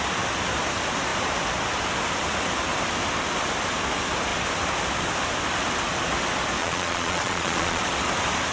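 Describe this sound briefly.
Steady, unbroken rushing hiss, even in level, like static or running water, with no distinct events in it.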